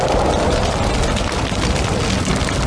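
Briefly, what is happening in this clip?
Steady crackling noise with many scattered small clicks and pops, and no voice.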